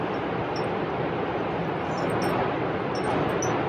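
A steady background hiss with a few faint, light metallic clinks scattered through it, typical of the climbing rack on a harness (nuts, cams and carabiners) knocking together as the climber moves.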